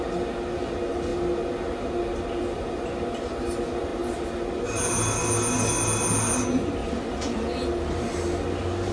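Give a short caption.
Tram running with a steady electrical hum.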